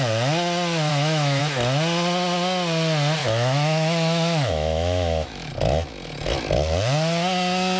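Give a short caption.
Gasoline chainsaw with a long bar cutting into log rounds.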